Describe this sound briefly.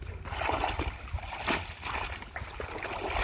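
Splashing and sloshing in shallow muddy water as clumps of water hyacinth are hauled up by hand, water dripping and trickling off the roots.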